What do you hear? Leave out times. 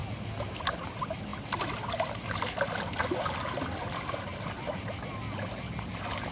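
Steady high-pitched buzzing chorus of cicadas.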